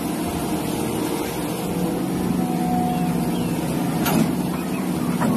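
An excavator's diesel engine running steadily while its bucket dumps sand into a truck bed, with a rush of falling sand about four seconds in.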